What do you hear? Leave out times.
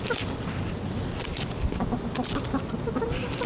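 Domestic chickens clucking in runs of short repeated notes while they peck at mustard greens, with sharp taps from their beaks striking and tearing the leaves.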